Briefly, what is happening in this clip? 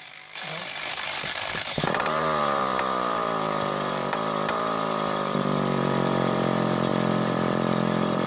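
Electric hammer drill spinning the crankshaft of a D5 two-stroke moped engine to crank it over.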